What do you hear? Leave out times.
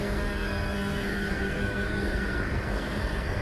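Lynx G-type Enduro 500 snowmobile's Rotax 494 RAVE two-stroke twin running under load at a steady pitch while the sled cruises, after accelerating just before.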